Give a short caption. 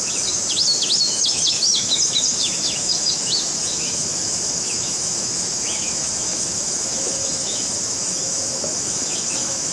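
Steady high-pitched drone of singing insects such as crickets.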